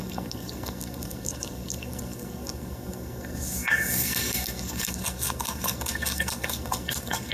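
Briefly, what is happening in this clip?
A domestic rabbit chewing fresh cilantro close to the microphone: a fast, even run of small crisp crunching clicks.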